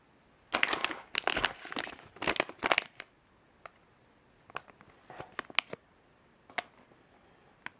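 A plastic LEGO Minifigures blind bag crinkling as it is picked up and handled for about two and a half seconds, then a few scattered crackles as fingers grip and shift it.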